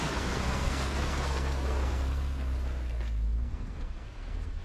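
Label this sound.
jeep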